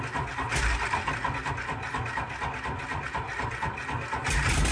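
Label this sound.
aircraft engine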